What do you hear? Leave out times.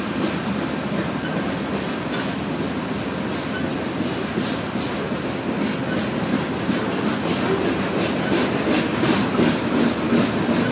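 Covered hopper cars of a loaded BNSF grain train rolling past: a steady rumble of steel wheels on rail.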